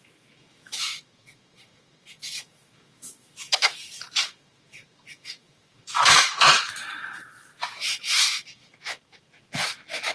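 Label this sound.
pen on paper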